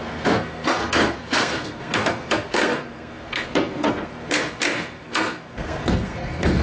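An irregular run of sharp clicks and knocks, about fifteen over six seconds, from a car hood being handled on its hinges and its bolts being fastened. A low steady hum comes first and fades out about half a second in.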